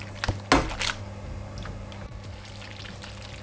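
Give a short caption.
A utensil clinking, knocking and scraping against a cooking pan as food is stirred.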